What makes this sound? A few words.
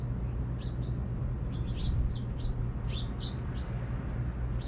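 house finch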